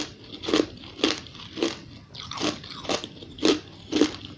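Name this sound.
ice chewing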